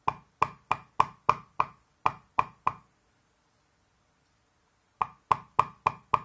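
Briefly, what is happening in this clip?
Maul tapping a steel beveler stamp on carved leather during clean-up beveling.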